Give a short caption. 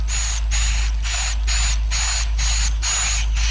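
Edible-nest swiftlet colony roosting call ('suara inap'), a recording played to lure swiftlets to settle: dense, rapid twittering chirps.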